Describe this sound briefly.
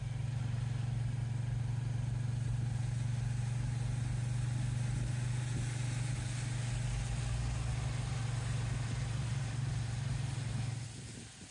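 Tuk-tuk engine heard from the passenger carriage as it drives along a wet road.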